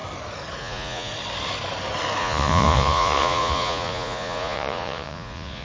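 A small RC monster truck's 390 brushed electric motor and gears whining as it drives on asphalt, swelling to its loudest about halfway through as it comes close, with a brief low rumble at the same moment, then fading.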